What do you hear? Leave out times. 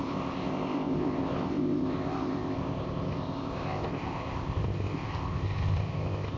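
Honda CRF450 motocross bike's single-cylinder four-stroke engine ridden hard on a dirt track, its pitch rising and falling with the throttle, heard from the rider's helmet.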